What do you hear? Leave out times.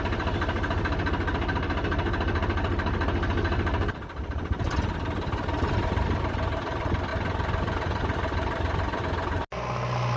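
Tractor engine running steadily at idle, with two brief dips.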